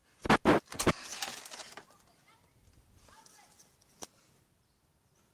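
Three loud, sharp bursts about half a second in, followed by a short rush of noise, then faint shouting voices of children.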